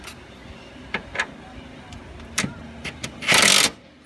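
Cordless impact driver run in two short bursts near the end, the first about half a second long and the second briefly, tightening the top center nut of a rear strut mount. Scattered clicks and knocks of the tool and socket come before it.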